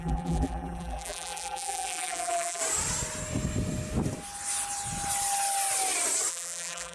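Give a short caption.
F-35 fighter jets passing overhead, two passes in quick succession, with a deep rumble of jet noise. Each pass carries a steady engine whine that drops in pitch as the jet goes by.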